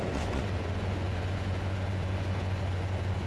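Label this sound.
diesel train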